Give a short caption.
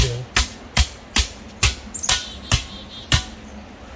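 Hammering.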